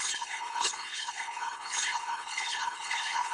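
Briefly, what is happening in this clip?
Steel knife blade ringing and scraping: a steady high metallic ring.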